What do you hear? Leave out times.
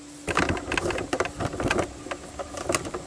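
Bursts of quick clicks and knocks from a compact cordless cut-off tool being handled, over a faint steady hum.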